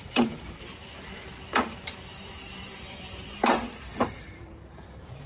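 Five sharp clicks and knocks of hands and tools at work on the mower's engine, the loudest about three and a half seconds in.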